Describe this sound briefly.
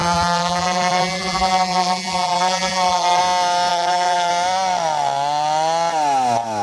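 New West 568 chainsaw with a 24-inch bar ripping a log lengthwise, its engine running steadily under load.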